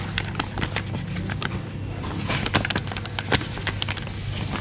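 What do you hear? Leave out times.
Brown paper bag rustling and crinkling as hands unfold and open it.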